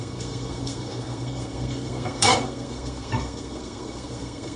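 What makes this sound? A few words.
ladle and pot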